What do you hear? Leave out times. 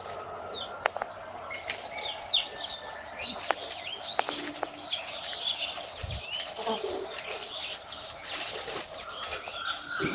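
Many small birds chirping and tweeting, short high calls scattered all through, fairly faint.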